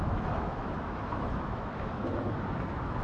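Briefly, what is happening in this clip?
Steady wind buffeting the microphone, with choppy water slapping around a small boat's hull.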